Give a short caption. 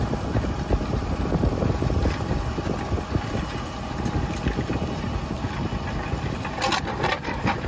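Fendt 720 tractor's six-cylinder diesel engine running steadily under ploughing load as it pulls a reversible plough close past, with a steady whine over the engine.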